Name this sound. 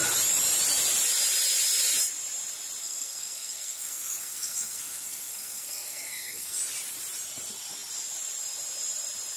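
circular saw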